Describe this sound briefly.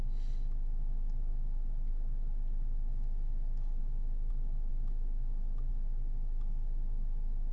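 Steady, loud, low electrical hum on the recording line.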